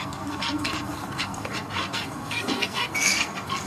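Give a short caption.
Zebra finch chirping and calling.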